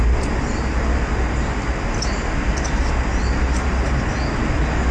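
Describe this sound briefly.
Steady low background rumble and hiss, with a few faint, short high-pitched ticks scattered through it.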